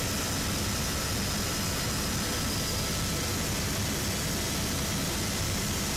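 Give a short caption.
Helicopter in flight heard from inside the cabin: loud, steady engine and rotor noise with a thin, constant whine above it.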